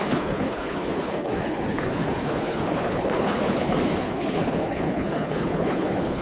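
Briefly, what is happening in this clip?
Steady wash of shallow breaking surf foaming around the wader, with wind rumbling on the microphone.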